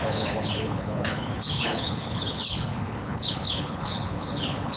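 Small birds chirping: a steady run of short, high, downward-sliding chirps, about one or two a second, with a couple of faint clicks about one and two seconds in.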